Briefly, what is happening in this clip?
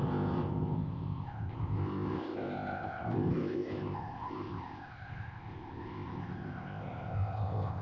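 Drift cars doing donuts: engines revving hard up and down over and over, with tyres squealing and skidding on tarmac.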